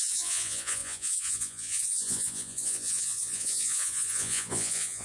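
A small coin purse being opened and handled by hand: a dense run of light rustling and clicking.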